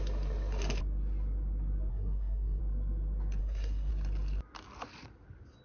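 A steady low drone that cuts off abruptly about four and a half seconds in, followed by a few faint clicks and rustles.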